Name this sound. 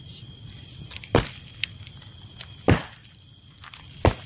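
knocking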